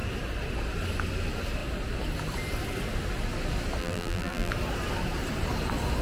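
Steady city street traffic: a low, continuous rumble of passing vehicles, with a few short clicks and a brief high tone about two and a half seconds in.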